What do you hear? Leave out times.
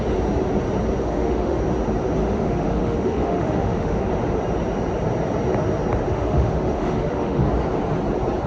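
R68-series subway train running at speed through a tunnel: a steady rumble of wheels on rail and traction motors.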